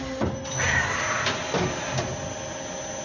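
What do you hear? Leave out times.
Takisawa EX108 CNC turning center.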